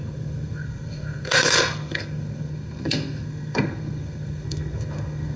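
A small steel square clinking and tapping against the timber and bench as pencil lines are marked: a quick rattle of ringing metal clicks about one and a half seconds in, then single taps about three and four seconds in, over a steady low hum.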